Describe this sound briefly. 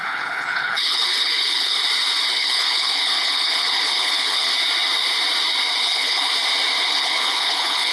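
Loud, steady hiss of steam escaping from A1 Pacific steam locomotive 60163 Tornado, from its cylinder drain cocks and from above the boiler, standing at the platform.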